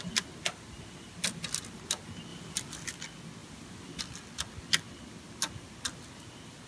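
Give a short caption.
Large beetles slamming into a window screen.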